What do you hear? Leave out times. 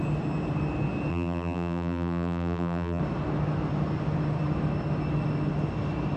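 Jet noise from a Boeing 777-300ER's GE90 engines on approach and go-around: a steady rumble over a constant low hum that stays at about the same loudness throughout.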